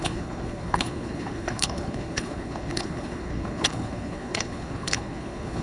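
Close-miked chewing of a barbecue-grilled potato with a crisp skin: about eight short, sharp crunches at irregular intervals, over steady low background noise.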